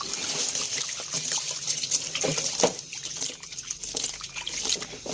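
Wet sand and muddy water being wiped by hand out of a plastic toy dump-truck bed: scattered scratches and small splashes with water trickling.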